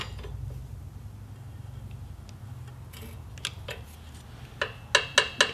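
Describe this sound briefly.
Hand tools on a VW air-cooled engine's valve adjuster: metal clinks and clicks as a wrench works the adjuster lock nut.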